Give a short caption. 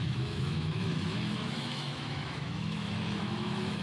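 Several off-road derby cars' engines running and revving together in the dirt arena, their pitches rising and falling continuously.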